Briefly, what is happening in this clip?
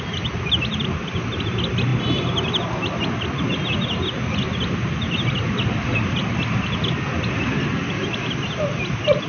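Young chickens peeping as they feed, many short high cheeps scattered throughout over a steady low background noise.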